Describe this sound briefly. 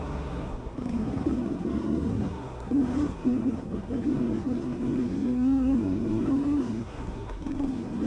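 Two-stroke single-cylinder engine of a 2022 Rieju MR 300 Pro dirt bike under way, its pitch rising and dropping back over and over as the throttle is opened and closed.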